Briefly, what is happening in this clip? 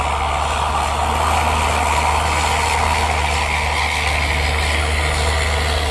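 Union Pacific rotary snowplow train plowing deep snow: the heavy diesel locomotives run hard with a steady low drone, under the rush of snow being thrown.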